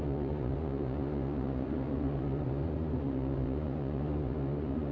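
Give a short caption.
Steady drone of a Cessna 208B Grand Caravan's single Pratt & Whitney PT6A turboprop engine and propeller in flight, heard from inside the cockpit: a loud, even hum holding one low pitch.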